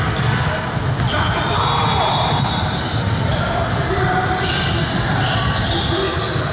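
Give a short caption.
A basketball being dribbled and bouncing on a gym court during play, with indistinct shouts from players and onlookers, echoing in a large hall.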